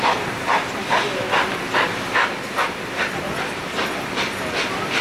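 Steam locomotive pulling away, its exhaust chuffing in a steady rhythm of about two and a half beats a second, heard from a carriage window.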